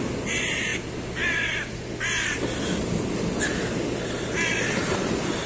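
Young gull giving harsh, rasping squawks while held in hand: three in quick succession, then one more about two seconds later.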